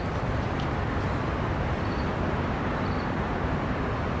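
Steady outdoor night background noise, a low even rumble with faint high insect chirps roughly once a second.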